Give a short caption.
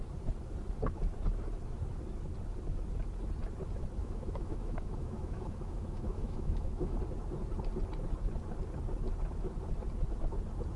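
Low, steady rumble of road and engine noise inside a Toyota Vellfire's cabin as it creeps along in slow, stop-and-go traffic.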